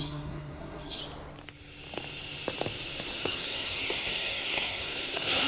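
Footsteps clicking on a hard tiled floor, about two a second, followed near the end by a cordless stick vacuum cleaner running on a carpet with a steady hiss. Two short high chirps are heard near the start.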